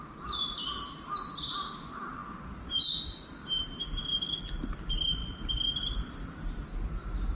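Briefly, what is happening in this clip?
Small songbirds singing in woodland: a steady stream of quick high chirps and short descending runs of notes, with a lower-pitched call coming in a few times, over a faint low rumble.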